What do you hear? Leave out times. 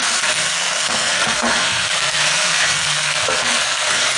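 Cow tongue stir-fry sizzling in a hot steel wok as it is tossed with a metal ladle. The ladle scrapes and knocks against the pan many times at irregular intervals over a steady sizzle.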